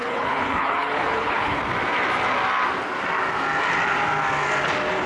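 Several sports car engines running and revving together, their pitches rising and falling and overlapping.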